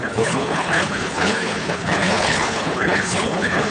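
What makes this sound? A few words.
race car engine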